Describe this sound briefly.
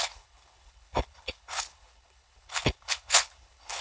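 Plastic speed-cube puzzle being turned quickly by hand: irregular clacks and clicks of the pieces turning, some single, some in fast clusters.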